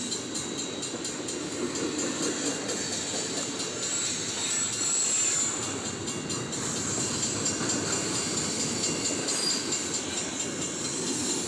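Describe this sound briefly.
A double-stack container train's cars rolling past at close range: a steady rumble of steel wheels on rail, with a few brief high-pitched wheel squeals.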